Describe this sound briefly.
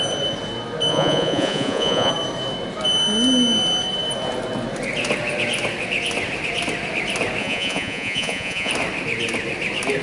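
Gym interval timer beeping a start countdown: three short beeps and a long one.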